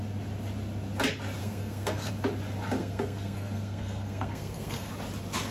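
A metal utensil knocking and scraping against the stainless-steel pan of a Rational VarioCookingCenter as spice paste is stirred while it sautés. It makes about eight sharp knocks, two close together near the end, over a steady low hum.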